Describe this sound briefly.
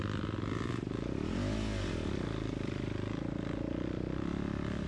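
Dirt bike engine running and revving up and down on a trail.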